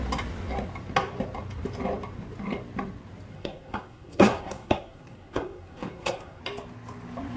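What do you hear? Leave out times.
Light metallic clatter as a sheet-metal enclosure and small metal parts are handled and fitted: irregular clicks, taps and knocks.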